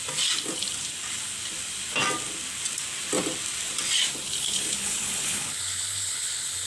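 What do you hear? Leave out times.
A spatula stirring and scraping sticky, glazed crumbled tempeh around a hot wok over a steady sizzle.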